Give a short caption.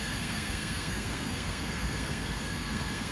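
Airbus H135 twin-turbine air ambulance helicopter running on the ground, its turbines whining and its rotor turning.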